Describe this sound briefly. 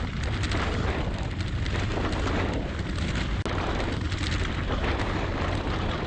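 Steady, loud wind rumble on the camera microphone during a fast mountain-bike descent. Under it, the tyres crunch over loose gravel and the bike rattles on the rough road.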